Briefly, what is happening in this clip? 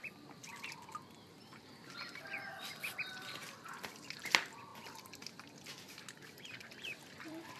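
Ducklings peeping over and over.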